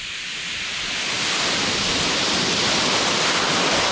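Sea waves breaking and washing up a shingle beach, the surf swelling steadily and loudest near the end.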